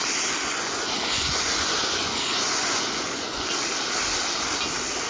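Beef pieces sizzling and hissing in hot oil in a cast-iron kazan over high heat, the hiss rising as they are turned; the meat is still giving off its juice, which boils off as steam. A few light clinks of the metal skimmer against the pot.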